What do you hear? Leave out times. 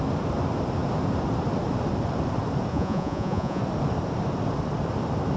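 Steady, loud wind rush over the microphone of a vehicle moving at road speed, with no distinct engine note standing out.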